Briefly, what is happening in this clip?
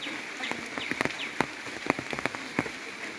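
Steady rain falling, with many irregular sharp drops ticking close by.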